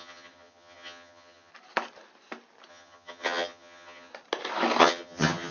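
Cardboard shipping box being opened by hand: packing tape is picked at and torn in a few short scratchy rips, then the cardboard flaps rustle and scrape as they are pulled open near the end.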